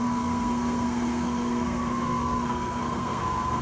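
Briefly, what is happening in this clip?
Cincinnati press brake running idle: a steady motor hum with a constant high whine.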